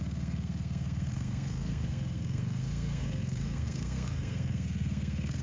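GY6 150cc single-cylinder four-stroke go-kart engine running steadily, with a rapid even firing beat; from about a second in its note becomes uneven.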